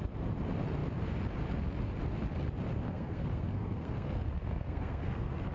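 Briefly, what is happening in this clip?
Steady wind noise buffeting the camera's microphone as the airflow rushes past in free flight.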